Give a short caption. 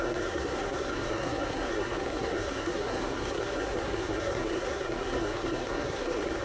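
A 2018 Chrysler 300's engine idling with a steady, even hum and no misfire, having started hard because of a bent crankshaft trigger wheel tooth.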